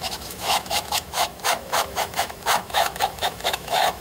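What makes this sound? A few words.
palette knife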